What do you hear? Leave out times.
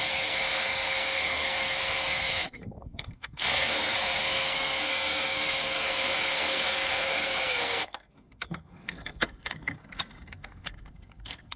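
Electric power driver spinning a bolt out of the engine-mount bracket through a long socket extension.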